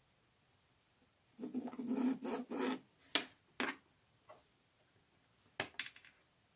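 Pen drawing a marking line on a cotton fabric square, a rubbing scratch lasting about a second and a half, followed by a few light clicks and knocks as the marked pieces and tools are handled.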